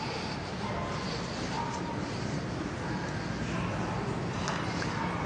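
Large arena crowd cheering and applauding steadily, with scattered shouts and whistles, and a couple of sharp clicks near the end.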